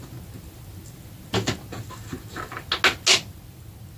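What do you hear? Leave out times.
Scattered clicks, taps and light knocks from a plastic fresh-air box housing and a screwdriver being handled as it is worked on, at irregular intervals with a few louder knocks.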